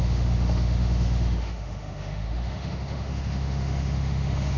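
Truck's engine running at highway speed, heard from inside the cab with road noise. About a second and a half in the engine note dips and quietens, then comes back steady about a second later.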